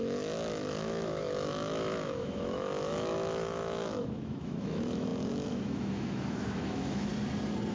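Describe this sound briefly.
Side-by-side UTV engines revving hard through a mud pit.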